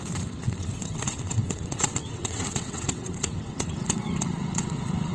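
Plastic bag holding live fish in water crinkling and clicking as it is held up and handled, in a quick run of sharp, irregular clicks. A motorcycle engine hum grows about four seconds in.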